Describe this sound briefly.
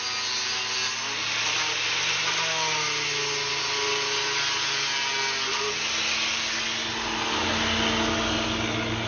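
Angle grinder grinding aluminum box-section stanchions, shaping their tops to a fair line.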